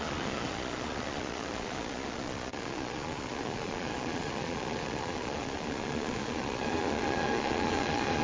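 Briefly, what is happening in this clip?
Steady splashing of paddlewheel aerators churning a fish pond, mixed with passing passenger trains running along the far track.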